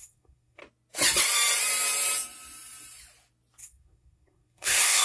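Cordless electric screwdriver running in two short bursts, each spinning up with a quick rise in pitch, as it backs screws out of the metal base of an LED moving-head light. A few small clicks in between as screws are handled.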